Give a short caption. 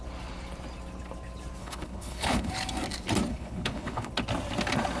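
Inkjet printer starting a print job.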